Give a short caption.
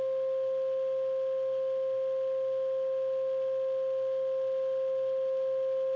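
Steady 528 Hz tone holding one pitch without a break, with a fainter overtone an octave above.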